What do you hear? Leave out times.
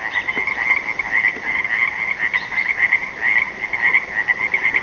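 A dense chorus of many Pacific tree frogs (Pacific chorus frogs) calling at once, a steady, unbroken mass of rapid pulsed calls.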